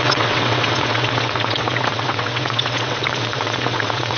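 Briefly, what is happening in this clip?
Potato chips deep-frying in hot oil: a steady sizzle full of small crackles and pops over a low hum.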